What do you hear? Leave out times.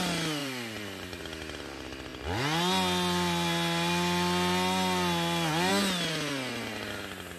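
Two-stroke chainsaw cutting firewood.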